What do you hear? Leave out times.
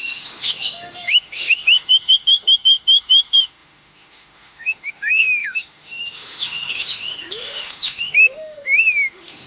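Cockatiels chirping: repeated arching chirps.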